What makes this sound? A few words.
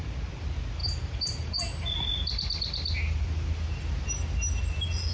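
bird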